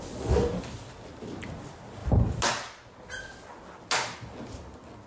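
Hard wooden practice weapons clacking together in a tonfa sparring drill: two sharp knocks about a second and a half apart, the first the loudest and coming right after a heavy low thud.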